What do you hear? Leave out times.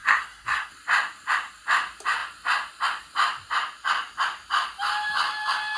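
Accurascale GWR Manor 4-6-0 OO-gauge model's factory-fitted LokSound 5 sound decoder, heard through the model's small speaker, playing a steam locomotive pulling away.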